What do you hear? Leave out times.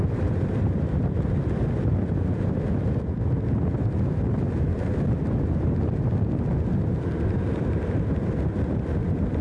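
Steady wind rush on the microphone of a moving motorcycle, mixed with the motorcycle's engine and road noise.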